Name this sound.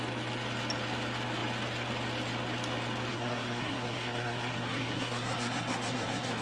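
lathe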